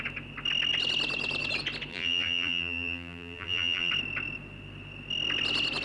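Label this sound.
cricket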